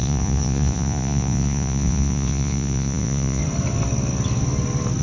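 Steady high-pitched chorus of insects shrilling at dusk, over a low constant rumble of outdoor air and wind on the microphone.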